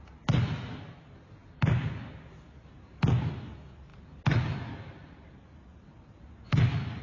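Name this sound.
basketball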